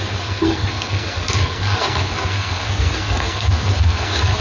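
Hara bhara kababs deep-frying in hot oil in a kadai: steady sizzling and bubbling, with a few faint clicks of a wire skimmer moving through the oil and lifting them out, over a low steady hum.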